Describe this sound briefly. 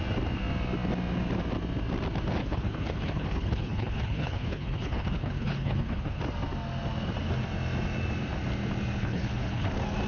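Sport motorcycle's inline-four engine at speed on a race track, its revs repeatedly rising and falling, with heavy wind rush over the onboard microphone.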